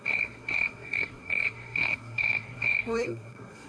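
A series of about eight short, identical high-pitched chirps, evenly spaced at roughly two a second, stopping about three seconds in.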